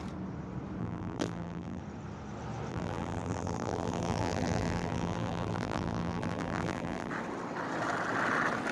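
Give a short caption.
Steady road traffic.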